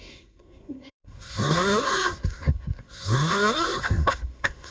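A sleeping cat snoring: loud, harsh snores, each about a second long and rising in pitch, repeating about every two seconds.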